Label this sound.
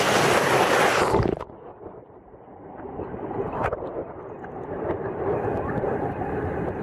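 stream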